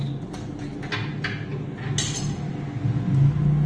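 Wire hand whisk scraping and clinking against a glass bowl as it works through a thick flour batter, with a handful of sharp clinks, the loudest about two seconds in.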